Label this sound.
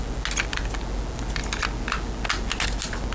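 lens mount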